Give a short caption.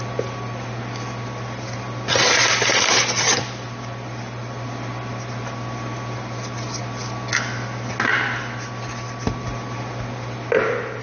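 A rolling pin knocks and rolls on a floured counter as sambusa dough is handled and rolled out. It makes scattered taps and thumps over a steady low hum.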